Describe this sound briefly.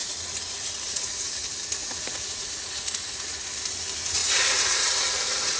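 Kangaroo burger patties sizzling as they go into smoking-hot macadamia oil in a cast iron frying pan.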